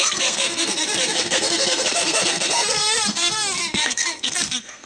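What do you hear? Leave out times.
Rubber squeaky football toy squeaking over and over as a greyhound chews it: two long runs of wavering squeals.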